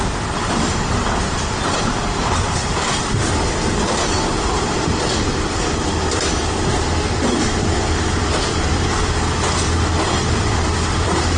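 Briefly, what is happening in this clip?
Kanto Railway diesel railcar running along the line: a continuous rumble with wheels clicking over rail joints.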